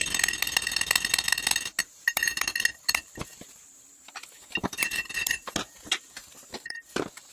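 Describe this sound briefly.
Rapid light hammer taps on a steel drift, driving a press-fit pilot bearing adapter into a steel flywheel's centre bore.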